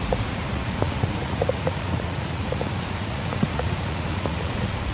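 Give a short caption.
Steady rain falling, with many close drops ticking irregularly against a surface, over a low steady hum.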